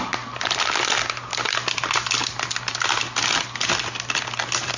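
Blind-box packaging being handled and unwrapped by hand to get at a mini figure: a dense, irregular run of crinkling crackles.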